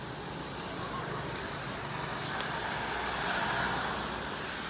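Steady road traffic noise from a street, swelling a little as a vehicle passes about three to four seconds in.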